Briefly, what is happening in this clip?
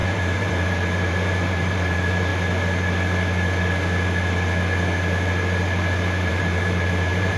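Steady low machine hum with a thin high whine held over it, unchanging throughout.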